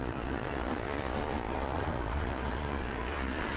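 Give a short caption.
Road and rail traffic noise.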